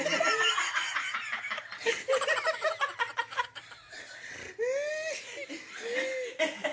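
Several young men laughing, in choppy giggles and bursts of laughter, with one high squealing laugh about five seconds in.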